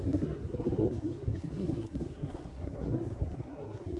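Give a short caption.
Wind buffeting the microphone outdoors.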